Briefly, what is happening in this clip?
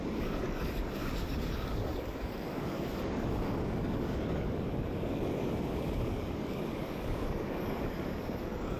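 Ocean surf washing onto the beach, with wind blowing across the microphone: a loud, steady noise that swells and eases.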